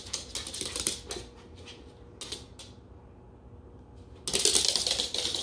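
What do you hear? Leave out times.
Morkie puppy's claws clicking and skittering rapidly on a hardwood floor as she runs about, in several spells with short pauses between.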